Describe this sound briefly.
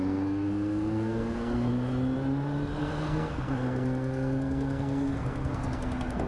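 Kawasaki Z900 inline-four with an aftermarket Arrow slip-on exhaust accelerating under way.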